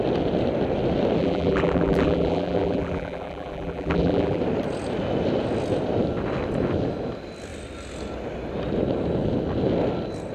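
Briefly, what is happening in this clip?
Rushing noise of wind on a moving microphone mixed with city street traffic, swelling and easing.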